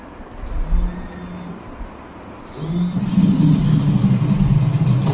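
Motorcycle engine running, a loud steady low rumble with hiss above it that starts about two seconds in. Before that there are only faint low sounds.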